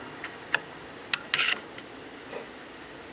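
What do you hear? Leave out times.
Hands working inside an open powered speaker's cabinet.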